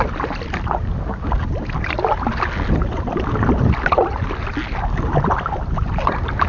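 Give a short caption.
Kayak paddle blades dipping and pulling through the water, a steady run of small splashes and drips from the strokes.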